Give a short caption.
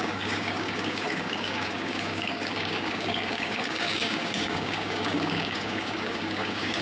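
Hot oil sizzling steadily in a kadhai as fried potato and cauliflower pieces are lifted out with a slotted metal spoon, with a few faint scrapes and clinks of the spoon against the pan.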